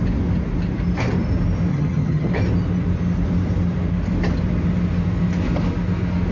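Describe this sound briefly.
Diesel-hauled passenger train rolling slowly past.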